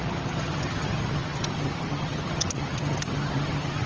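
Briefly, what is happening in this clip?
Small wood campfire crackling, with sharp irregular snaps and pops, over a steady low rumble of ocean surf.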